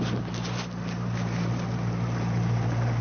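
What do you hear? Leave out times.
Outboard motor of a Zodiac inflatable boat running at a steady speed, a low even hum.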